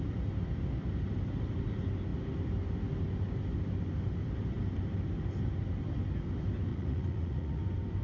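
Steady cabin noise of an Airbus A320 on approach: engine and airflow rumble with a low hum, heard inside the cabin over the wing.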